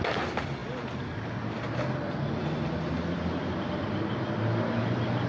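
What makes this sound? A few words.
skateboard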